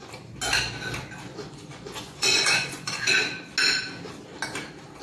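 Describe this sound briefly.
Metal cutlery clinking and scraping on ceramic plates as two people eat, with chewing in between. A few sharp clinks stand out.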